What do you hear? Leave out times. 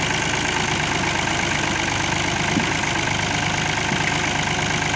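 New Holland 480 (Fiat-type) tractor's three-cylinder diesel engine working hard to haul a sand-loaded trolley out of deep sand, the front wheels lifting under the strain.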